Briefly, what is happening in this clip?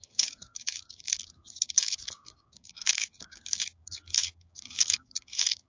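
Canadian nickels and their paper roll wrapper handled by hand.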